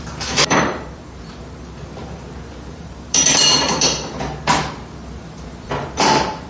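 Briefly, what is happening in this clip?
Steel wrenches clinking and clanking on an axle and hub nut as a freewheeling rear wheel hub's nut is run on and tightened with a pipe wrench and a socket wrench.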